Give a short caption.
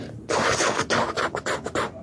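Close-up handling noise.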